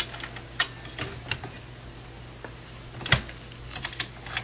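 Scattered light clicks and knocks of a vintage Nelco sewing machine's removable deck being fitted back onto the free arm and its securing screw tightened, with one louder knock about three seconds in and quicker clicking near the end.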